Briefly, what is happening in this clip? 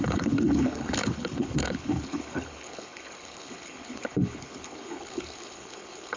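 Water rushing and bubbling around an underwater camera in uneven bursts, with scattered sharp clicks and knocks from spearfishing gear.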